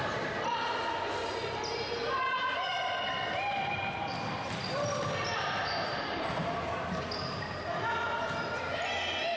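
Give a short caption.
Futsal match play on a hardwood sports-hall floor: the ball being kicked and bouncing, with players calling out to each other, all echoing in the large hall.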